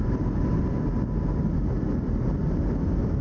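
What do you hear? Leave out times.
Steady cabin drone of a Boeing 757-200 in descent: the rumble of its Pratt & Whitney PW2037 engines and the rush of air along the fuselage, heard from a window seat behind the wing.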